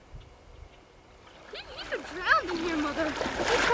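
Water splashing as a child wades quickly through knee-deep river water, loudest near the end, with children's voices calling and shouting over it.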